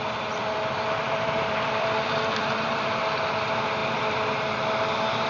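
Claas Jaguar 970 forage harvester running steadily while it chops and blows maize, with the tractor pulling the trailer alongside; a steady whine sits over the even machinery noise.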